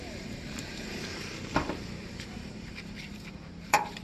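Steady outdoor background noise with two sharp knocks: one a little under two seconds in and a louder one at the very end.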